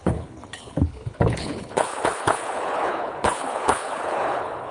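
Pistol firing a string of about eight shots at irregular spacing, some in quick pairs.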